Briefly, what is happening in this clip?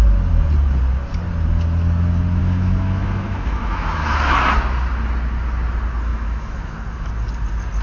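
A car's engine and road rumble heard from inside the car through a dashboard camera. It is a steady low rumble.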